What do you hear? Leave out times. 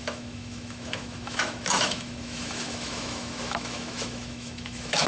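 Plastic hood tabs being pulled out of an infant car seat's plastic shell: a few sharp plastic clicks and knocks.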